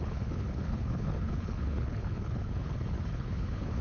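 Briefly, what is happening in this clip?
Single-seat turbine-powered experimental helicopter in flight, heard from inside the cockpit. A steady, loud low rumble runs throughout, with thin steady whining tones above it.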